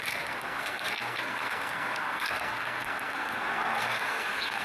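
Small sharp clicks and ticks of birds pecking at mixed seed in a wooden tray feeder, over a steady rushing background noise, with one brief high falling chirp about four and a half seconds in. Near the end it drops suddenly to a faint even hiss.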